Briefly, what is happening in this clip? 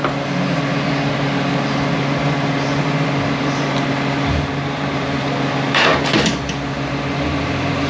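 Steel automatic-transmission clutch parts clink and knock now and then as they are handled and set down on a steel workbench.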